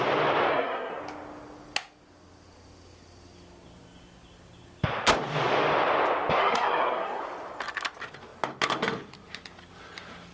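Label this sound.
rifle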